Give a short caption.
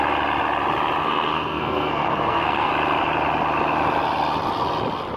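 Mercedes-Benz Unimog truck on the move, its diesel engine running steadily, heard from the open rear cargo bed.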